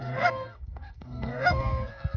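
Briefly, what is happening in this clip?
Canada geese honking.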